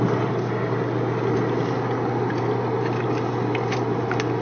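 A steady low mechanical hum, like a machine running in the background, with a few faint clicks near the end as a new air filter is pressed into its plastic housing.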